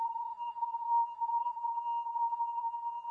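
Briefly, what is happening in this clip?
1 kHz line-up reference tone, the test tone recorded with colour bars at the head of a videotape: one steady, unbroken pure pitch at an even level.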